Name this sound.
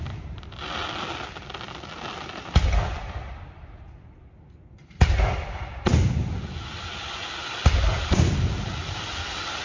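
fireworks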